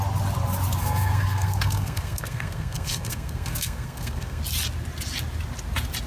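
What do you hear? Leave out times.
A dachshund's paws and claws scrabbling and clicking over stones and patio pavers: scattered light ticks.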